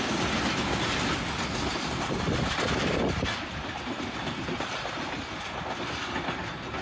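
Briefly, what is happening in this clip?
Diesel-hauled passenger express (HBU-20 locomotive) passing close by at speed, the locomotive's engine and the coaches' wheels clattering over rail joints and points.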